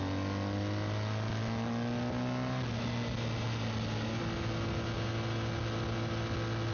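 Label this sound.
motorcycle engine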